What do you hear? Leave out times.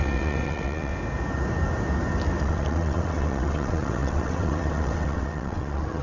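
Steady in-flight cabin noise of an Airbus A321 airliner: a constant drone of jet engines and airflow with a strong low hum.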